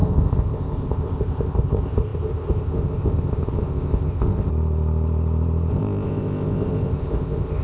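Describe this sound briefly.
Yamaha MT-09's three-cylinder engine through an SC Project exhaust, climbing in revs under throttle.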